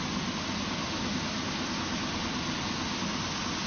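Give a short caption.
A stationary diesel engine running steadily, turning a belt pulley, with grain-handling machinery going.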